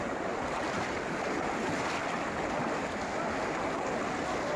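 A large crowd wading and splashing through shallow wetland water, a steady wash of water noise with a faint murmur of distant voices mixed in.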